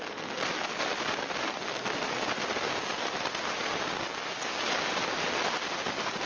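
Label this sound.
applause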